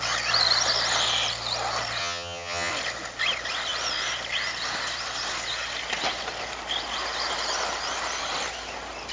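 Electric 1:10 RC buggy (Team Associated RC10B4) motor and gears whining, rising and falling in pitch as the car accelerates and slows around a dirt track, over the hiss of its tyres on the dirt.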